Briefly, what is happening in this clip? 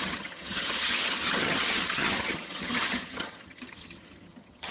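Fabric and plastic rustling as a cloth helmet bag is handled and opened.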